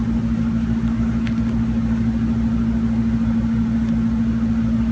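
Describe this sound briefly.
A steady low machine hum held at one even pitch.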